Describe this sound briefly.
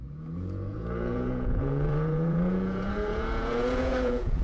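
Muffler-deleted 3.6 L Pentastar V6 of a Ram 1500 Classic, its exhaust settling to a steady idle after a rev. After a sudden cut, the engine is heard pulling away under acceleration from inside the cab.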